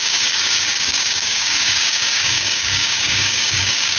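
Potatoes and onion sizzling as they fry in a frying pan, with a spatula stirring them in soft, repeated strokes.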